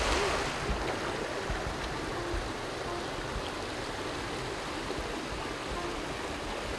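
A small woodland creek rushing and splashing over rocks, steady, a little louder in the first second.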